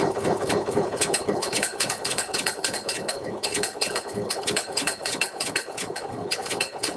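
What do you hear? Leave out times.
Steel dragon flapper lid on a Bamford SD3 stationary engine's exhaust pipe tapping rapidly and irregularly against the pipe top in 'woodpecker mode' as the shut-down engine runs down.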